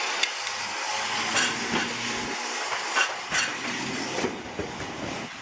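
Toyohashi Railway 3200-series streetcar pulling away and passing close by, its nose-suspended traction motors growling under a steady rumble, with a series of sharp knocks as the wheels cross the track.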